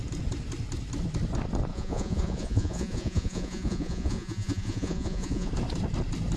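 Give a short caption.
Scale Case steam traction engine running under steam, its exhaust chuffing in a quick, even beat over a low mechanical rumble as it is driven along.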